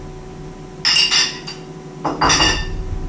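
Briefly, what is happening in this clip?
A ceramic plate and a metal spoon clinking as they are handled and set down: a handful of sharp clinks, each with a short ring.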